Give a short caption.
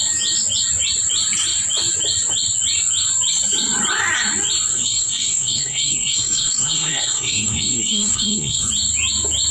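Continuous fast, evenly repeating high chirping, with a steady high-pitched whine above it.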